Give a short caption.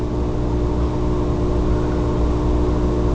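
A steady mechanical hum.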